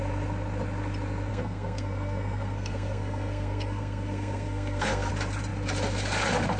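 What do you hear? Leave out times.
Diesel engine of a JCB 3DX backhoe loader running steadily under digging load.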